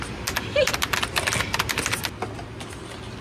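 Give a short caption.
A cardboard box being opened by hand.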